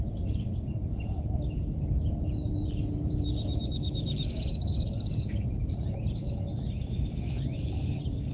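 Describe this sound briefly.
A flock of birds feeding on the ground, great-tailed grackles among them, calling throughout: many short chirps and whistles, with buzzy rattling trills several times. A steady low rumble lies underneath.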